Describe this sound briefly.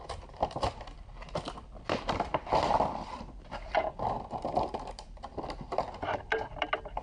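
Clear plastic blister packaging being cut and pulled apart by hand, crinkling and crackling, with many sharp clicks and knocks as the stiff plastic, cardboard and tool are handled.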